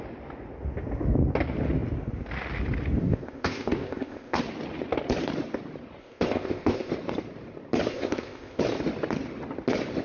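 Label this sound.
firework cake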